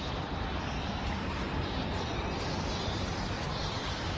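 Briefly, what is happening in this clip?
Steady machine-shop background noise, an even rushing hum with no distinct strikes or changes.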